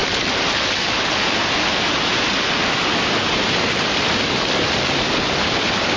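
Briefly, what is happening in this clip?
Steady rush of wind buffeting a phone microphone over shallow surf washing across the sand, with a dog's paws splashing through the water.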